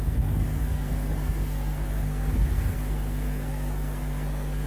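Steady low hum, with faint scraping of a metal spatula stirring oil and salt in a steel pan.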